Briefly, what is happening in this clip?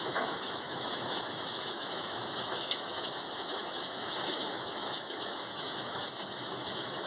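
Thunderstorm: steady heavy rain.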